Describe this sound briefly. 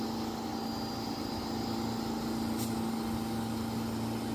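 R46 subway train standing at the platform, giving a steady hum from its onboard equipment.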